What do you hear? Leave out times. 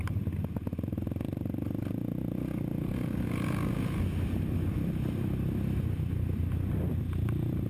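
Race quad's single-cylinder four-stroke engine running hard, revving up and dropping back again and again with gear changes and corners, heard from on board with rattle and scraping from the machine and track.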